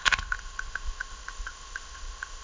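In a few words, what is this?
underwater camera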